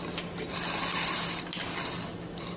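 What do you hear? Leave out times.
Glass bottles being handled on a kitchen counter: a few faint clicks and knocks over a steady low hum.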